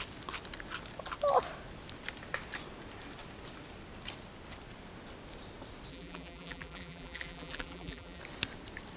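A lemur chewing and biting into a banana held in a hand, with irregular sharp clicks and smacks. A short wavering squeak comes about a second in.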